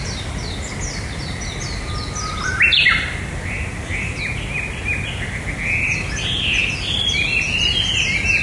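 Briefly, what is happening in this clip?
Several songbirds singing together in forest, with overlapping trills and chirps.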